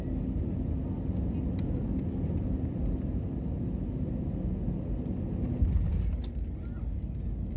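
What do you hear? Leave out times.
Cabin noise of a jet airliner on final approach: steady rumble of the engines and airflow with a steady hum.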